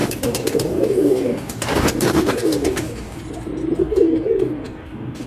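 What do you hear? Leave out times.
Domestic pigeons cooing, several low, warbling coos overlapping throughout.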